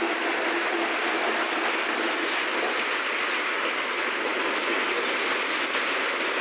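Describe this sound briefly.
Crushed stone pouring out of a tipping dump truck bed: a steady, dense rush and rattle of rocks sliding over steel and onto the pile below.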